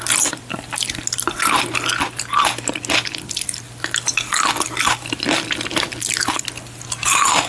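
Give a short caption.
Close-miked eating of fresh fruit, mandarin orange segments and berries, chewed and bitten in a steady run of short, sharp mouth sounds.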